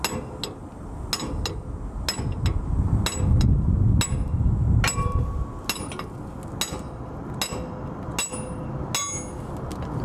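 Steel hammer striking the brake camshaft of a SAF trailer-axle drum brake, more than a dozen sharp ringing metal blows a little more than one a second, driving the stuck shaft out of its bushing.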